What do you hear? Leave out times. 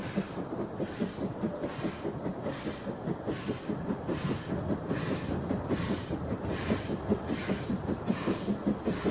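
Ivatt Class 2 2-6-0 steam locomotive 46443 working a train, its two-cylinder exhaust chuffing in a slow, even beat that grows steadily louder as the engine approaches.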